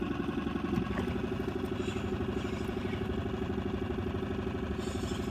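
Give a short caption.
Boat's outboard motor running steadily at low trolling speed, its pitch barely changing.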